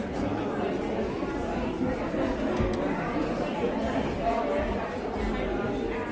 neoscenes: before the Aladdin performance
Brunswick, New Zealand, 2 December 2010, 18:41